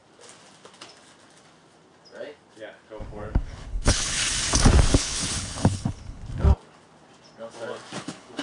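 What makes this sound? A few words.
water jet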